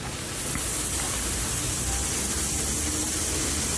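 Hot soldering iron tip sizzling in a tin of tip tinner, a soft steady hiss that sets in about half a second in after a small click. The compound's mild acid is working on a heavily oxidized tip.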